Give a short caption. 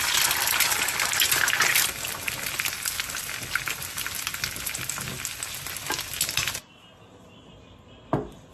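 Eggs frying in a hot oiled pan.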